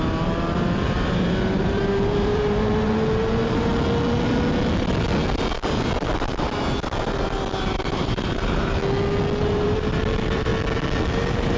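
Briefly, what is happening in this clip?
Kawasaki ZX-6R 600 sportbike with a full Two Brothers exhaust, under way at highway speed.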